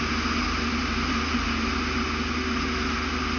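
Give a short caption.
Light propeller airplane's engine and propeller droning steadily in flight, heard from on board, at an unchanging pitch.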